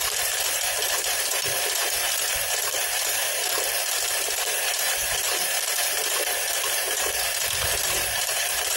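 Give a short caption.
Sewing machine running steadily in free-motion embroidery, its needle stitching in rapid, even strokes as the hoop is moved by hand.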